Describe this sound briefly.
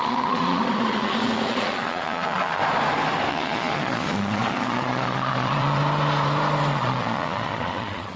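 Car engines revving up and falling back again and again as the cars drift, over tyre squeal and skidding on a dusty surface.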